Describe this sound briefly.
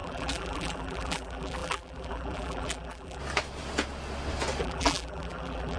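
Library books being handled and dropped into grey plastic sorting bins: about ten irregular knocks and thumps over a steady low hum.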